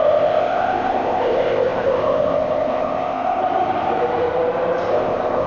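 Tokyu 9000 series electric train accelerating out of an underground station, its GTO-VVVF inverter motor whine rising in pitch, with the rumble of the cars on the rails underneath.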